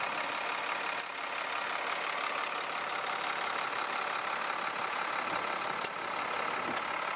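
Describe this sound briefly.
The 2001 GMC C7500 truck's engine idling steadily, heard close up in the open engine bay.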